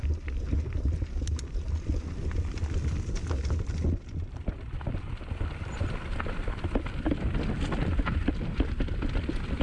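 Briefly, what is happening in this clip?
Mountain bike riding fast down a rough dirt singletrack, heard from a camera on the rider: wind rumbling on the microphone over the tyres on dirt and roots, with a constant clatter and rattle from the bike.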